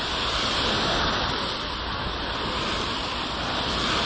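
Steady rushing noise.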